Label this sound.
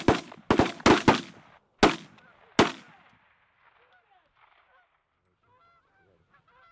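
shotgun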